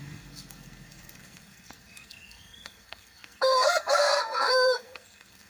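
A rooster crows once, loudly, about three seconds in: a single crow of just over half a second in several linked parts, ending on a falling note.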